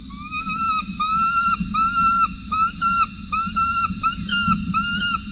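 Juvenile peregrine falcon begging for food with a run of repeated calls that each rise, hold and drop. The first notes are long and drawn out, and the later ones are shorter, at about two a second.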